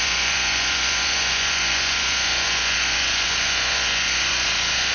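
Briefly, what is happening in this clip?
Hilti brushless impact driver hammering steadily and without a pause as it drives a 10-inch lag screw into a wood stump.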